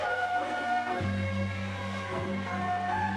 Aly., Ln., Tonghua St., Da’an Dist. - temple festivals
in a small alley, temple festivals, The sound of firecrackers and fireworks
Sony Hi-MD MZ-RH1 + Sony ECM-MS907